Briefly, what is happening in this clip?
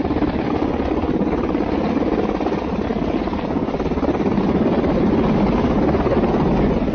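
UH-60 Black Hawk helicopter hovering low overhead: loud, steady rotor beat and twin-turbine noise.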